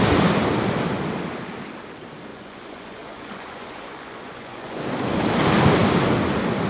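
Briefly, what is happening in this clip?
Sea surf breaking and washing up a pebble beach.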